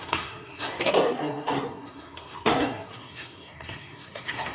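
Stainless steel sheet-metal box clanking and rattling as it is handled and shifted by hand, with several metallic knocks that ring briefly, the sharpest about two and a half seconds in.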